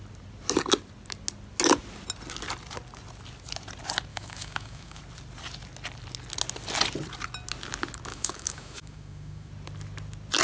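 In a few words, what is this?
slime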